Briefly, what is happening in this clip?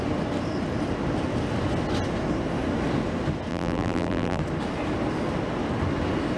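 New York City Subway train running on an elevated track, heard from inside the car: a steady running noise of the train on the rails, with occasional faint clicks.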